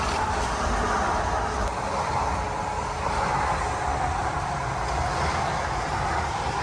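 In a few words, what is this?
vehicle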